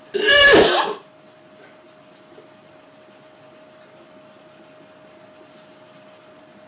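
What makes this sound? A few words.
retching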